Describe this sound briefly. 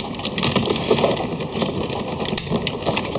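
Light plastic clicks and rattles as the truck's door switch panel and its wiring connectors are handled.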